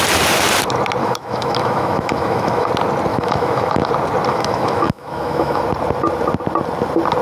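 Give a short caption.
Heavy rain, recorded on a camera's built-in microphone out in the downpour.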